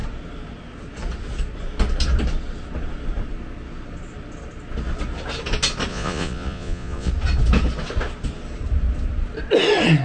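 A man's footsteps, knocks and rustling as he moves about a small room and comes up to the camera, over a low rumble. Near the end comes a drawn-out vocal sound falling in pitch.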